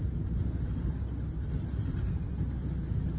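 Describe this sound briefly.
Steady low engine rumble, heard from inside a vehicle, with a tractor working a small square baler in the hay field.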